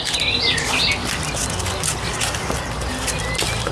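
Songbirds chirping in short trills, with a few sharp clicks or knocks, the loudest about three and a half seconds in.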